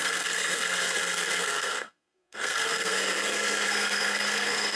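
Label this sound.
mixer grinder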